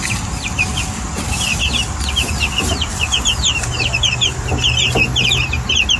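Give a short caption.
A flock of young chicks peeping continuously: many short, high, falling chirps, several birds at once.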